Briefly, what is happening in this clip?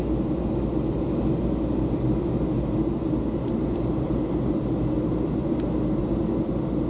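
Steady cabin noise inside a Boeing 737 airliner descending on approach: engine and rushing-air noise, heaviest in a low hum, unchanging throughout, with a few faint clicks.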